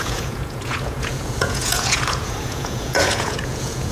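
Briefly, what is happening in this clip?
A metal spoon stirring wet, diced ceviche in a stainless steel mixing bowl, quiet.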